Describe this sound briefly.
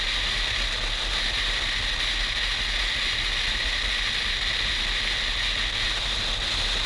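BMW R 1200 GS motorcycle riding at a steady road speed: wind rushing over the camera microphone over a low, steady rumble of engine and tyres.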